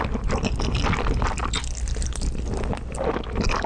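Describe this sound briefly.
Close-miked eating of Chapagetti black-bean instant noodles: wet slurping of the noodles and chewing, with many small mouth clicks and smacks.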